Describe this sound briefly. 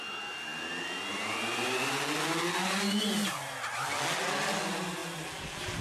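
MikroKopter multicopter's electric motors and propellers starting up and running with a steady whine.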